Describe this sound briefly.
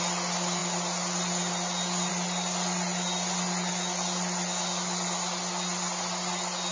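Craftsman random orbital sander with 60-grit paper sanding the face of a hardwood cutting board to take out knife cuts.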